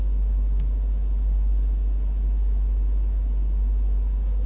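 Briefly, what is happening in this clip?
A steady low hum.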